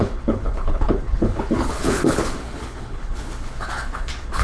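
Soft, irregular clicks and scratches of hands handling small objects at a table, over a low steady hum.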